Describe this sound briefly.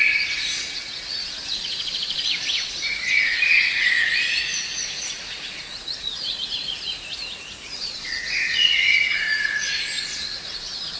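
Wild songbirds singing in a yard.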